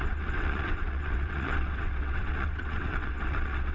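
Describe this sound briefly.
Open-wheel dirt-track race car's engine heard from a camera in the cockpit, running with a low steady rumble as the car rolls slowly among the other cars.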